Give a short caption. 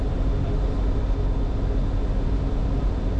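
Cirrus SR20's piston engine and propeller droning steadily, heard from inside the cockpit in flight.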